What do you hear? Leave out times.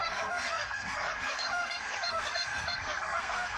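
A large flock of geese honking continuously in a dense, overlapping chorus. Several sharp bangs.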